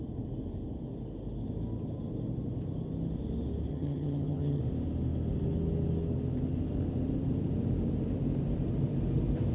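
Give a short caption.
Inside a KiHa 40 diesel railcar pulling away from a station.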